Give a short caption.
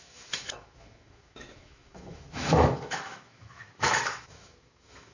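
Scattered knocks and clatter of objects being handled and moved about inside a wooden home shrine.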